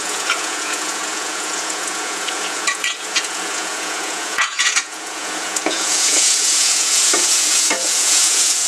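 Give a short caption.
Onions, ginger, garlic and ground spices frying and sizzling in ghee in a nonstick kadai, stirred with a spatula that scrapes and clicks against the pan.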